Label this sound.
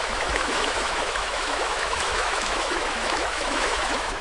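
stream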